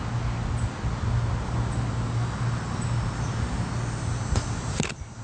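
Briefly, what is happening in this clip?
An arrow from a compound bow striking a block target with one sharp smack, a faint click of the shot just before it.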